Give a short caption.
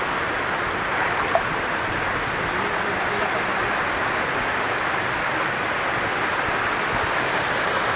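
Steady rush of a small waterfall cascading down rock into a pool, an even, unbroken noise.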